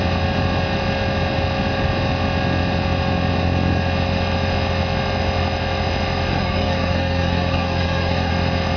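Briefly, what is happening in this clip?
500-size RC helicopter in flight, heard from its onboard camera: a steady mechanical whine of several held tones over a low drone.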